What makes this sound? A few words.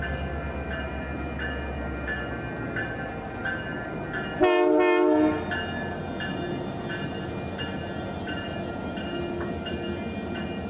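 train horn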